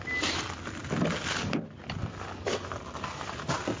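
Rustling handling noise with two sharp clicks about one and a half seconds in, as a minivan's front door is unlatched and swung open.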